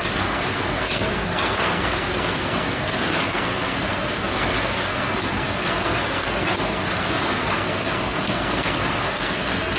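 Automatic paper bag making machine running: a steady mechanical hiss broken by sharp clicks every second or so, unevenly spaced.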